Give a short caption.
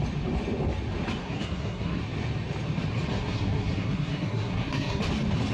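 Train wheels clattering over rail joints and points, over a steady rumble of the moving coaches.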